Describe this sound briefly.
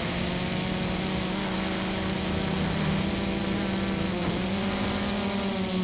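Armattan FPV quadcopter's brushless motors and propellers, heard from the onboard camera.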